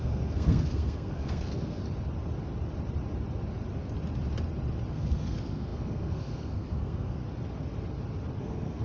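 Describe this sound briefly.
Inside a coach bus driving through a road tunnel: steady low engine and tyre rumble.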